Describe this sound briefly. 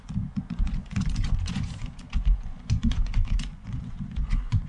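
Typing on a computer keyboard in irregular bursts with short pauses between them, the keystrokes clicking with dull thuds.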